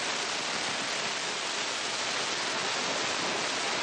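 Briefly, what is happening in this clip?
Ariane 5's two solid rocket boosters and Vulcain main engine during the climb after liftoff.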